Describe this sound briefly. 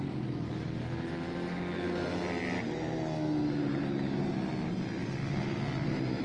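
Moriwaki 250 racing motorcycle engine lapping the circuit, its revs rising and falling again and again through gear changes and corners.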